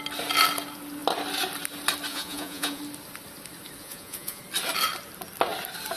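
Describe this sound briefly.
Perforated metal skimmer scraping and clinking against a metal kadhai as puffed edible gum (gond) is scooped out of hot ghee. Soft sizzling of the ghee goes on underneath.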